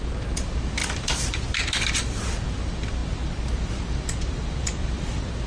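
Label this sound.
computer keyboard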